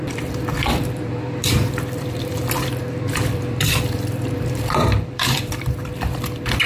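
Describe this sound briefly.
A metal utensil stirring and turning seasoned oxtail pieces in a plastic bowl, with irregular knocks and scrapes against the bowl. A faint steady hum sits underneath.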